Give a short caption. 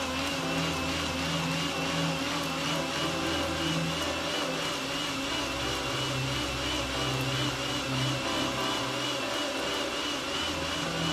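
High-speed countertop blender running steadily at full speed, blending hemp seeds, a date and water into hemp milk, with a slightly wavering high whine over the motor noise.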